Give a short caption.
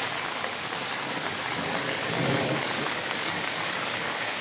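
Heavy rain falling steadily, a dense even hiss of rain on the ground and trees.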